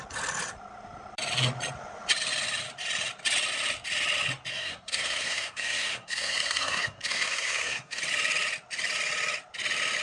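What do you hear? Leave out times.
Wood being worked by hand with a scraping, abrasive tool, a rasp or similar, in repeated strokes.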